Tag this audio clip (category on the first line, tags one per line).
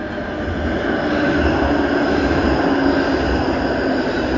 Sound effects > Vehicles
city
public-transport